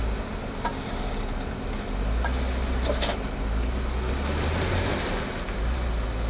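A Jeep Wrangler JL Rubicon's engine rumbles low under load, easing off for a moment and then pulling again, as the Jeep sits hung up on its frame rail on a rock ledge. A few light clicks come in the first half.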